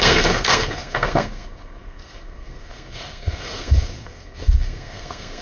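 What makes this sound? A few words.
paper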